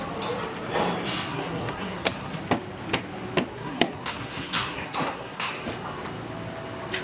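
A string of sharp knocks, about two a second and unevenly spaced, over steady background noise.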